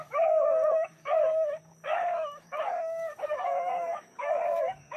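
Hunting hounds baying on a scent trail: a quick run of about eight drawn-out, ringing calls, each under a second, as they work a rabbit through the cover.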